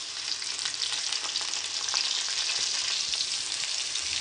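Diced potatoes and green chillies sizzling in hot oil in a metal karahi, a steady frying hiss. A perforated skimmer spoon stirs through them with small scraping clicks.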